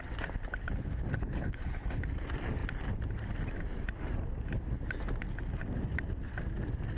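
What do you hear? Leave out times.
Wind buffeting an action camera's microphone during a mountain bike descent on dirt singletrack, over tyre rumble and frequent small clicks and rattles from the bike bouncing over the trail. The wind noise eases briefly a few times.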